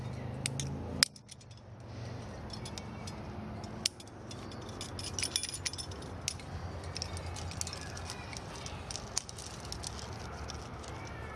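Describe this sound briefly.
Climbing hardware, carabiners and cams on a trad rack, clinking and jangling again and again as the climber moves up the crack, over a steady low rumble.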